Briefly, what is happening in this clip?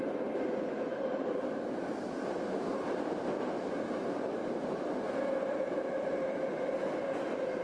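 81-717.5M metro train running at speed through a tunnel, heard from inside the car: steady rumble of wheels and running gear with a steady droning tone in it.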